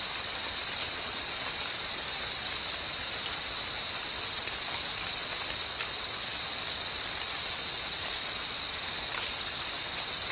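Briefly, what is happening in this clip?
Steady, high-pitched insect chorus buzzing without a break in forest undergrowth.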